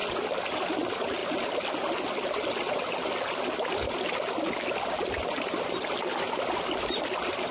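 A shallow rocky stream trickling steadily, with small splashes of hands working in the water as vegetables are washed and a face is rinsed.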